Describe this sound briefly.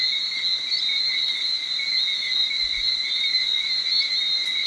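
Dense night chorus of calling insects: a steady, high-pitched, unbroken shrill.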